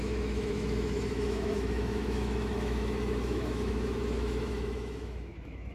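Semi truck's heavy diesel engine idling steadily, with no revving, dropping away about five seconds in.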